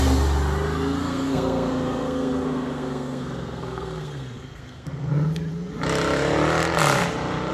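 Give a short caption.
A run of short clips of sports cars accelerating hard past on a city street. Each engine revs up through a gear or two and fades as the car drives off, several times over, with street traffic noise between.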